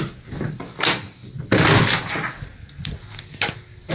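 A house door being opened and pulled shut, with a series of clicks and knocks from the latch and handle; the loudest knock comes about two seconds in.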